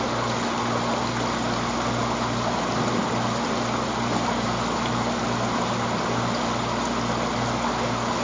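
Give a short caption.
Steady running water from an aquarium tank's circulation, with a low, even electrical hum from its pump.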